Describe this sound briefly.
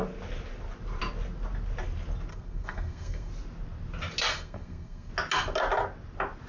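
Scattered metallic clicks and taps of a wrench and bolts being handled on a snowblower's small engine, irregular.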